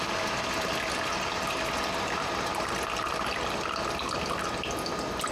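Chicken broth pouring from a glass canning jar into a skillet of roux: a steady splash of liquid, with a few light knocks in the second half as the solids are held back in the jar.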